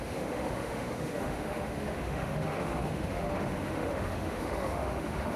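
Jet airliner flying low overhead on its approach, a steady rushing jet-engine noise with a hum that grows stronger near the end.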